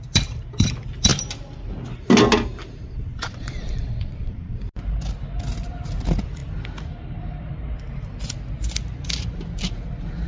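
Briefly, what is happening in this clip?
Knife scraping and cutting the skin of a large fish.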